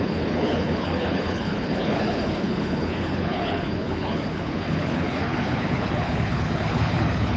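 Busy railway station platform ambience: a steady low rumble of trains with a background murmur of people.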